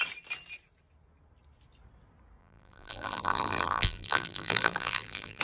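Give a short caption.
Glass Borjomi mineral-water bottles smashing on concrete steps.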